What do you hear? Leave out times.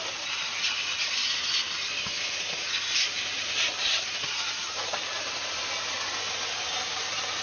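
Vacuum cleaner suction through a hose wand held to a handheld Dyson's cyclone and dust bin: a steady hissing rush of air that surges a couple of times as the nozzle is worked against the parts.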